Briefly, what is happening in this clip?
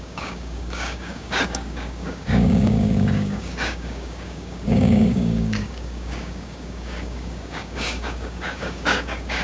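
A husky panting in short quick breaths.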